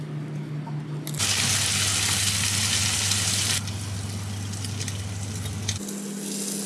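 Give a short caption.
French toast frying in butter in a nonstick pan.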